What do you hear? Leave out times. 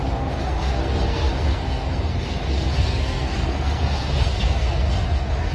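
Freight train of covered hopper cars rolling past at steady speed: a continuous low rumble with the clatter of wheels over rail joints.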